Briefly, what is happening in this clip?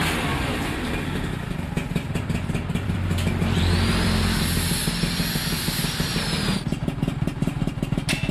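Yamaha F1ZR two-stroke moped engine on its stand, revved again and again by hand through an aftermarket exhaust, its pitch rising and falling with each blip of the throttle.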